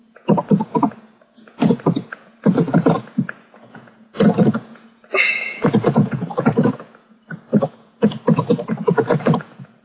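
Typing on a computer keyboard in several quick bursts of keystrokes separated by short pauses, with a faint steady hum underneath.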